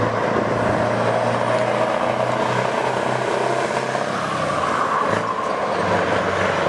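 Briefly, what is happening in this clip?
Scania 164 580's 16-litre V8 diesel, fitted with a Zotos straight-pipe exhaust, running loud under load as the truck pulls away. The engine note steps up and down between gears.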